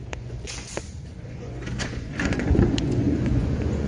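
A few light clicks and knocks, then from about halfway a steady rushing, crackling noise grows louder: a running copper still heating its wash.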